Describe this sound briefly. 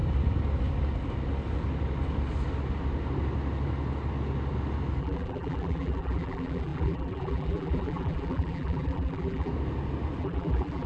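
Diesel garbage truck engine running steadily with a low drone, swelling a little at times.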